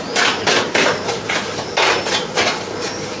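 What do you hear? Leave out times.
A small deck of oracle cards being shuffled by hand.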